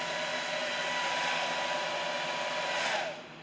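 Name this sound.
blow dryer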